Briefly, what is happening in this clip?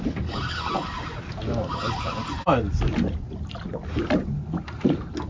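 Low, indistinct talk from men on a small boat, over a steady background of wind and water noise.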